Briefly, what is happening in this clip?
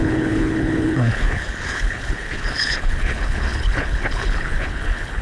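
Low wind rumble and water noise around a wader in shallow saltwater, with faint scattered ticks and rustles as fly line is stripped by hand.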